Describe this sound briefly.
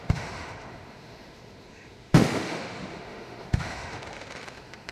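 Aerial fireworks going off.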